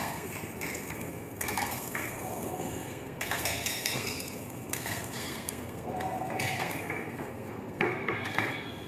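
Steel ladle clinking against a steel mug and tapping on a hot dosa griddle as oil is sprinkled over the dosas: scattered short clinks and knocks over a steady hiss.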